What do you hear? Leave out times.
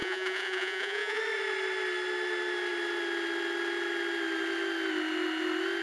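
Beta85X ducted FPV quadcopter's brushless motors and propellers whining in flight, heard from the drone itself.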